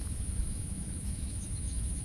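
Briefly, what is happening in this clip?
Rural field ambience: a steady high-pitched insect drone over a low rumble, with a few faint clicks.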